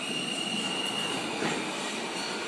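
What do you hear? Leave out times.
New York City subway R train pulling out of the station and running away down the tunnel: a steady rumble of wheels on rail.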